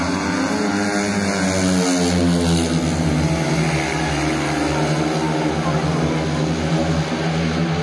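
Several speedway bikes' 500cc single-cylinder methanol engines racing on the new silencers, a pack at full throttle whose engine notes rise and fall as the bikes pass and go round the bend.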